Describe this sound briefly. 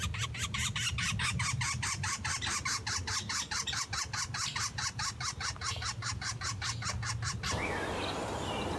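Pileated woodpecker nestlings begging at the nest hole.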